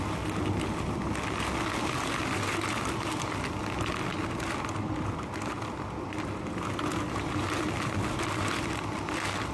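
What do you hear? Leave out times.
A storm of wind and heavy rain: a steady rush of noise, with many small crackles and gusts buffeting the microphone.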